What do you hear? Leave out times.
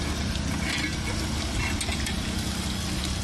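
Onions sizzling steadily in hot oil in an aluminium handi over a steady low burner hum, with a few short clinks and knocks as raw mutton pieces are dropped into the pot.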